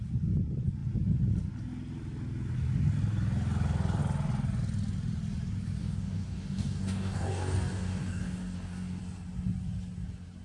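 Motor vehicle engines running close by as road traffic passes, swelling loudest about three and a half seconds in and again past the middle, then easing off.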